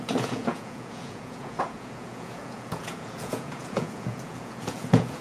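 Scattered handling noises from someone moving about and handling things: light taps and rustles, with two sharper knocks near the end.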